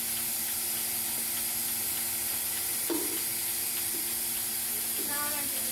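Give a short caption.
Goat milking machine's vacuum system running: a steady hiss over a low, even hum. Two brief knocks break in.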